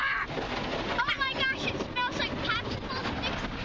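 Car wash cloth strips and brushes scrubbing across the car with water spraying, a steady heavy rumble and wash heard from inside the car. A child's high voice rises over it about a second in.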